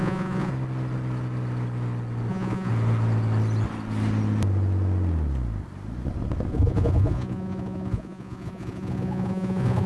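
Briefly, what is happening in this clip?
Exhaust of a turbocharged RB25DET Neo straight-six in an R31 Skyline, heard close from a rear-mounted mic. It drones steadily at cruise.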